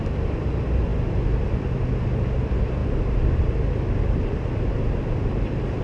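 Steady rushing of river current flowing through a shallow riffle.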